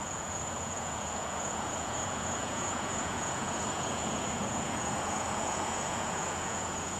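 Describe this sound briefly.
Crickets trilling steadily in one constant high note over a steady rushing hum.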